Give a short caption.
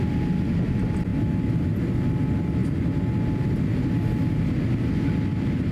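Cabin noise inside a Boeing 787-8 climbing after takeoff: a steady deep roar of its GEnx-1B engines and rushing air, with a faint thin tone through it that comes and goes in short dashes.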